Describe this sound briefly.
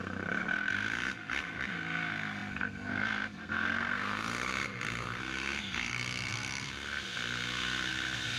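Single-cylinder four-stroke sport quad engine running on the road. It starts quieter.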